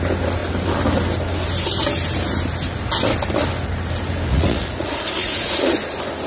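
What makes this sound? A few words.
snow shovel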